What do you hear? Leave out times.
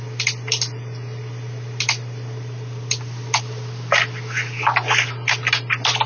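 Typing on a computer keyboard: scattered single keystrokes.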